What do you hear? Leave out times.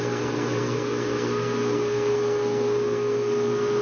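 Steady mechanical hum of a running motor or fan in a woodshop.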